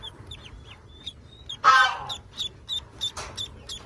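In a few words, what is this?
waterfowl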